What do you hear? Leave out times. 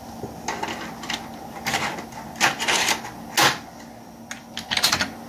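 Scattered clicks and knocks of a floppy disk being swapped in and out of the drive and a few keystrokes on the computer keyboard.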